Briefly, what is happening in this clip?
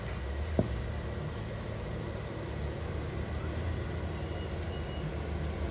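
Jeep Wrangler engine running at crawling speed over rock ledges, a low rumble.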